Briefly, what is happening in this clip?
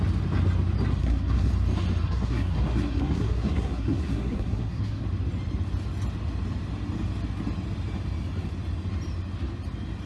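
Union Pacific passenger train cars rolling past on the rails.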